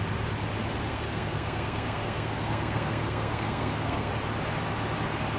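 Steady machine hum: a constant low drone under an even mechanical noise.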